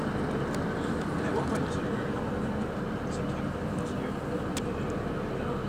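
Steady diesel train rumble and hum heard from inside a railway carriage at a station platform, with a few faint clicks.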